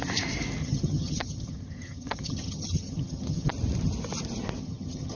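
Gloved hands crumbling and sifting dry soil among straw stubble: a low rustling and crunching, with a few sharp clicks spread through it.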